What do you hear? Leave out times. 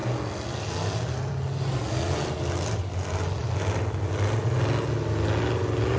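Several full-size pickup truck engines revving hard and falling back again and again as the trucks ram each other.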